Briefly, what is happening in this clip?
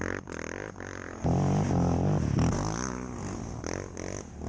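Sport quads, one of them a Suzuki LTZ 400 fitted with a swapped-in Yamaha Raptor 700 single-cylinder engine, revving hard as they pass close by one after another. The engine pitch rises and falls with the throttle and gear changes, and each pass-by brings a loud surge.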